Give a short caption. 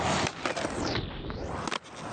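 Skateboard wheels rolling on concrete, broken by several sharp clacks of the board popping and landing, while the board grinds along a low metal flat bar.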